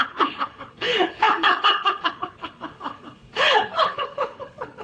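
A person laughing hard in rapid, pitched 'ha-ha' pulses, in three bouts with short breaks between.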